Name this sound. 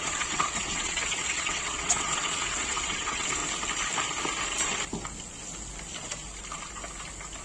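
frying food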